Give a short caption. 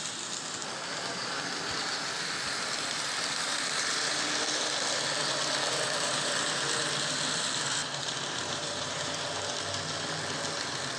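N scale model trains running on the layout.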